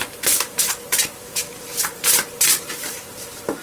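A deck of tarot cards shuffled by hand: a run of short, irregular card strokes, a few a second, that stops shortly before the end as a card is drawn.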